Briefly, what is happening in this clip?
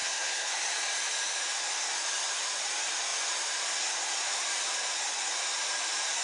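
Handheld hairdryer blowing steadily, drying freshly dabbed-on water-based leather colourant.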